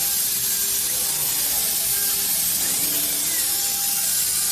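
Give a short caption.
SUDIAO 600x900 mm CNC router cutting a curved profile into a panel. The spindle and cut give a steady hiss, and the machine's steady hum carries a whine that rises and falls in pitch a few times as the head follows the curves.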